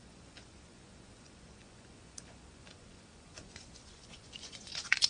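Thick, putty-like glitter slime being stretched and squeezed in the hands, giving faint sticky clicks and pops, with a quick run of louder clicks near the end.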